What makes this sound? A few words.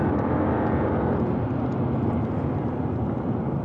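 car engine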